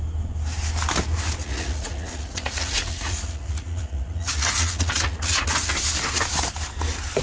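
Paper rustling and crinkling with small handling knocks as the pages of a thick printed book are handled and turned, over a low steady hum.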